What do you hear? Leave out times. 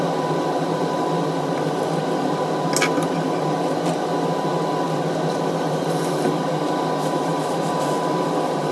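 Steady mechanical hum of a small machine, like a fan, with a constant whining tone.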